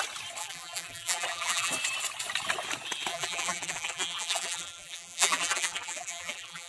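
Water splashing and sloshing as live fish thrash inside a fishing net held in shallow pond water, with irregular small splashes and a louder splash about five seconds in.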